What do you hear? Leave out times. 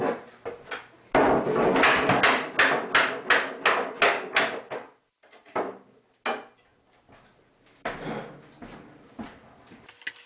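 Hammering and knocking on wooden kitchen wall cabinets as they are taken down off the wall, in quick runs of strikes with pauses between.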